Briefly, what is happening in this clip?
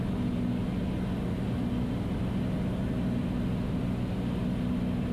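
Beechcraft A36 Bonanza's six-cylinder piston engine and propeller droning steadily in level cruise-descent power, heard from inside the cockpit.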